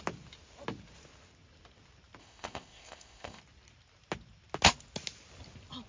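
A compound bow (Elite Ember) is shot at a deer: one sharp, loud snap about four and a half seconds in as the string is released and the arrow hits the buck. A few faint ticks come before it.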